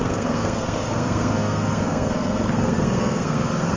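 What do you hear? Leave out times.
Small garden tractor engines running as the tractors crawl through mud.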